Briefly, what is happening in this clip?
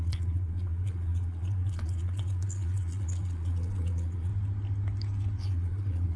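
A cat chewing and biting on a chew stick: faint, irregular small crunching clicks. A steady low hum runs underneath and is the loudest part.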